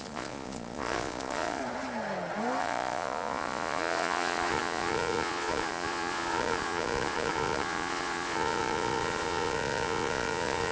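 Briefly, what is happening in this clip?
Speedcar Xtreme racing car's high-revving engine heard from inside the cockpit, climbing in pitch under full throttle and dropping sharply at each gear change or lift, several times over, with a steady hiss of wind and tyres beneath.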